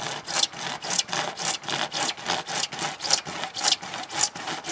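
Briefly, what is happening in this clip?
Hand saw cutting into a white PVC pipe to start a cut.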